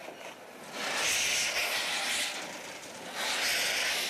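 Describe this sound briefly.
Small steam tank locomotive blasting steam from its open cylinder cocks in loud hissing surges.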